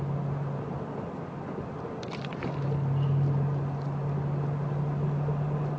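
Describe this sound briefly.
Car driving along a road, with steady road and engine noise.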